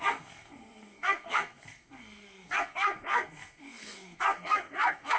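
Doberman pinscher barking in short bursts of two to four barks, one burst about every second and a half.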